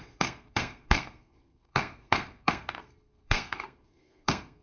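Hand-hammer blows on a hot steel flat bar lying on an anvil: about eleven blows in quick runs of two to four, with short pauses between runs. Each blow rings briefly.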